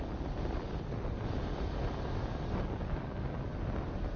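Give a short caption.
Kawasaki ZZR250 motorcycle fitted with a Ninja 250R parallel-twin engine, heard from the rider's seat.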